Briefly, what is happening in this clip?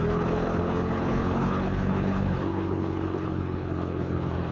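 KTM 1290 Super Duke GT's V-twin engine under way.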